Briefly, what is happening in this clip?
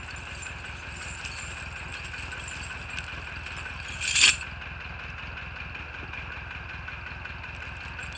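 An engine idling steadily throughout.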